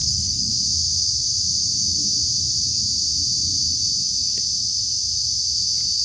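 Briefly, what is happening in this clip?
A steady, unbroken high-pitched insect chorus.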